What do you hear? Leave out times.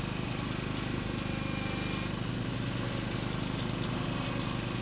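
Husqvarna Rider ride-on mower's engine running steadily while it mows tall, rough grass and weeds.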